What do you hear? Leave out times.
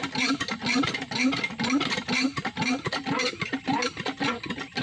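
Small single-cylinder diesel engine of about 12 hp, belted to a farm water pump, running with a fast, steady beat.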